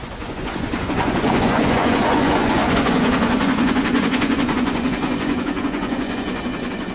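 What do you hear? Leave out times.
Steam-hauled passenger train passing close by at night.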